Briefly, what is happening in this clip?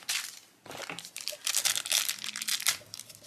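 A shiny black plastic wrapper of a blind-bag pin pack being crinkled and torn open by hand, in two stretches of dense crackling rustle.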